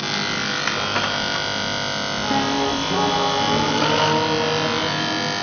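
Corded electric hair clippers buzzing steadily as they cut through thick, curly hair.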